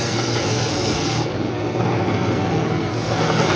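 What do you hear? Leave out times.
Hand saw, a Japanese-style pull saw, cutting black walnut in rhythmic strokes.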